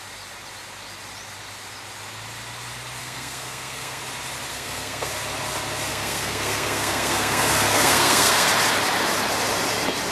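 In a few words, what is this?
diesel railcar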